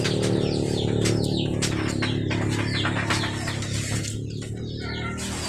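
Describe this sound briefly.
Small birds chirping repeatedly in short, falling chirps over a steady low hum.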